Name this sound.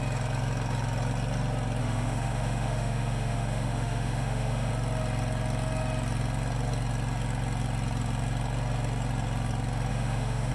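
skid steer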